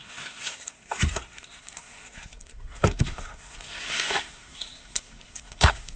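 A few sharp knocks of wood on wood as logs are handled and set down, with rustling in dry leaves and twigs between them.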